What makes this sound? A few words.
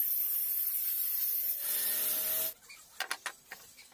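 jigsaw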